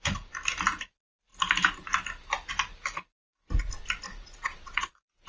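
Typing on a computer keyboard in three short bursts of keystrokes with pauses between them, and one last keystroke near the end.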